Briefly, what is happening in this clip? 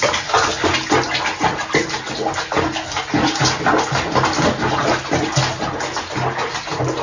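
Water splashing and bubbling in a bathroom sink with a cat sitting in it: a steady, dense patter of small splashes.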